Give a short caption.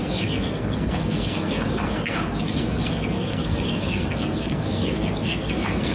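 A flock of five-week-old chicks (Barred Plymouth Rocks, Golden Buffs and Easter Eggers) cheeping without pause, many short high peeps overlapping, over a steady low hum. A few sharp clicks stand out above the cheeping.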